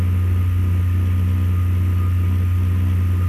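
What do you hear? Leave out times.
Steady low electrical hum on a computer recording's microphone line, an even unchanging drone with nothing else clearly heard.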